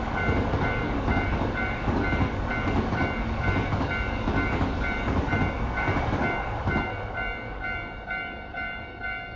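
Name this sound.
crossing bell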